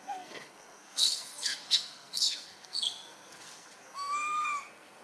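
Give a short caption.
Macaques calling in a tree.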